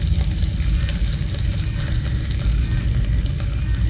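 Bacon sizzling in a frying pan on a camp stove, with faint scattered crackles over a steady low rumble.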